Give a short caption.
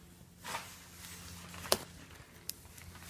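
Purple glitter slime being squeezed and kneaded by hand, giving faint, irregular sticky clicks and small pops.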